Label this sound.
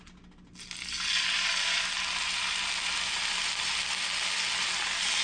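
frying fish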